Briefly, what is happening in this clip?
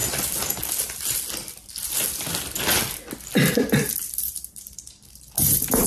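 Plastic zip-lock bags crinkling and rustling while costume jewelry is handled, with metal chain links clinking.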